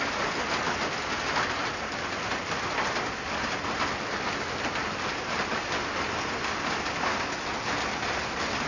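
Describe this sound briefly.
Heavy hail and rain pelting the street: a dense, steady hiss full of fine ticks from the hailstones striking.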